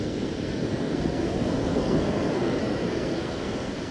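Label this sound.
ocean surf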